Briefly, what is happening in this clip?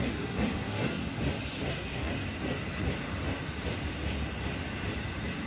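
Long Union Pacific freight train of empty intermodal flatcars rolling past: a steady low rumble of wheels on rail.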